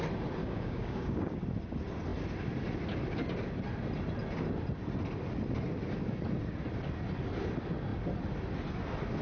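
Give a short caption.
Empty coal train rolling past, its steel wheels running steadily on the rails with a continuous rumble and clatter from the empty cars.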